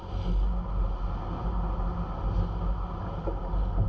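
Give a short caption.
Wind buffeting the microphone over the rush and splash of water along the hull of a small sailboat under sail. A few brief knocks or splashes stand out.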